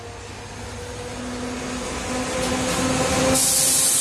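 ČD class 750 'Brejlovec' diesel locomotive approaching and drawing level, its engine hum growing steadily louder. A sudden loud hiss starts about three and a half seconds in as it passes close.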